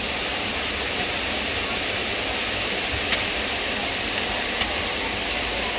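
Steady background noise, a low rumble and hiss, with three faint clicks in the second half.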